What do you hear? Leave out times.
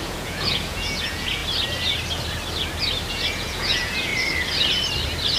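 Small songbirds chirping and singing.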